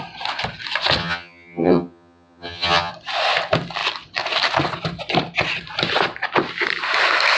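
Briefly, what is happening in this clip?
Ceramic filter blocks and their packaging being handled.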